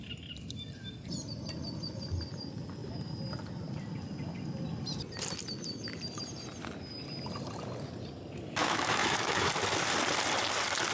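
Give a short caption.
A few clicks and knocks.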